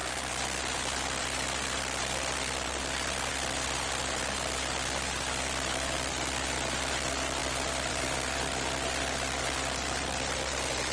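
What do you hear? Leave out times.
Large twin-tube valveless pulsejet engine starting: a brief hiss.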